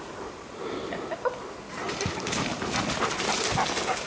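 Alaskan malamute walking through dry fallen leaves, its paws rustling and crackling the leaf litter, getting louder about two seconds in as it comes closer.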